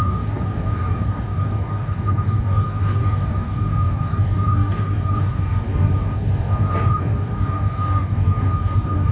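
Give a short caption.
Kobelco ED160 excavator's diesel engine running steadily.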